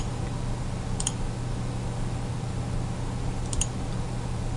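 A few sparse clicks of a computer mouse, one near the start, one about a second in and a quick pair near four seconds, over a steady low hum.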